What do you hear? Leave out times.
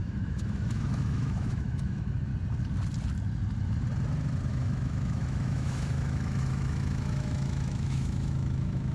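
ATV engine running steadily.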